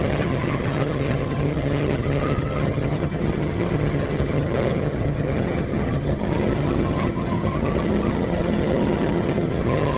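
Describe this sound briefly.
Go-kart engine running hard, its pitch rising and falling as the throttle is opened and eased through the corners, with rushing wind noise over it.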